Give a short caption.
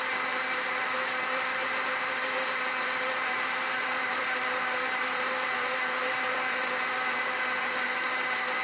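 Countertop blender with a glass jar running steadily, puréeing hot butternut squash soup: a steady motor whine over an even rushing noise.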